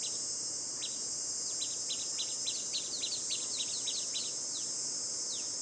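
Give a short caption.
Steady, loud, high-pitched drone of insects.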